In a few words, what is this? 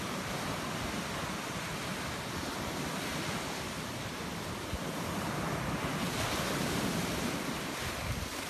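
ocean waves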